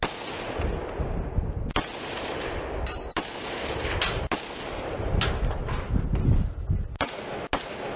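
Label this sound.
rifle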